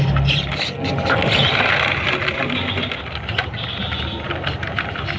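A small remote-control pickup truck's tyres crunching and crackling over loose dirt and coal chunks, with many small clicks. A faint low hum stops about half a second in.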